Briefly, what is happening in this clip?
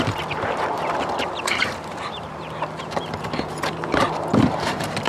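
A baby Nigerian Dwarf goat's hooves knock and clatter on a shingled chicken coop roof and a wooden platform as it jumps about.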